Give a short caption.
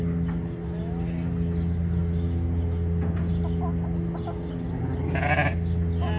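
Hens clucking.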